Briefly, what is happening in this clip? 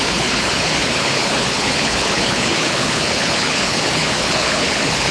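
Steady rushing and splashing of an indoor water feature, water running over rocks into a pool, heard as an even, unchanging hiss.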